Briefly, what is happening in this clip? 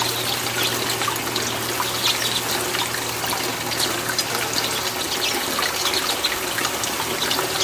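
Honeybees buzzing at the hive entrance, a steady hum.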